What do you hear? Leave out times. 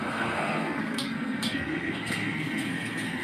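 Carbon-steel wok being scrubbed out with a wooden wok brush, water hissing and splashing in the hot pan with a few short scraping strokes, over a steady loud rumble from the stove.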